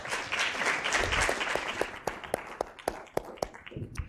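Audience applauding: a burst of clapping that starts suddenly, then thins to a few scattered separate claps and dies away near the end.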